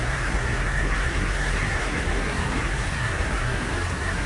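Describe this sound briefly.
Diesel engines of a long line of large farm tractors running together, a loud, steady low rumble.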